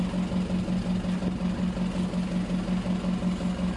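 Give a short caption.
Fishing boat's engine running steadily, a low hum with an even, rapid pulse.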